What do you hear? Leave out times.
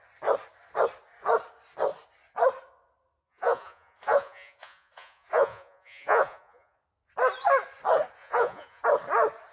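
A squirrel dog barks steadily while rearing up against a tree trunk, its tree bark at a treed squirrel.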